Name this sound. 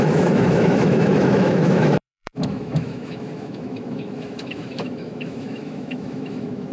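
car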